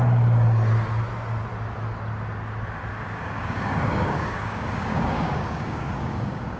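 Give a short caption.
Airbus A320 jet engines running as the airliner rolls along a wet runway.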